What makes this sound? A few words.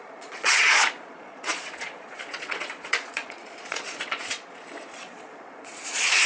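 knife cutting paper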